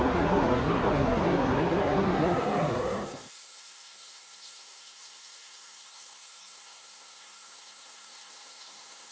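Loud steady rushing outdoor noise that cuts off suddenly about three and a half seconds in. It gives way to a quiet outdoor background with a thin, steady high-pitched whine and scattered faint chirps.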